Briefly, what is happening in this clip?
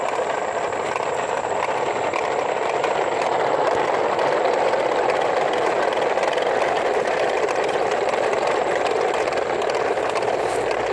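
Plastic toy dump trucks' wheels rolling over dirt and gravel: a steady, continuous rattling crunch.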